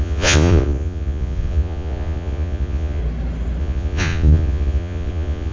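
A 7-iron strikes a golf ball off a hitting mat with one loud, sharp smack about half a second in. A softer knock follows about four seconds later, over a steady low hum.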